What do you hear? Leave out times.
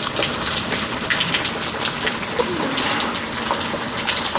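Thin flow of water at Fudō Falls, a low-volume waterfall, dripping and trickling down a rock face: a steady hiss with many small drop sounds.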